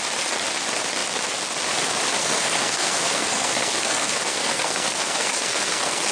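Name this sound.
rain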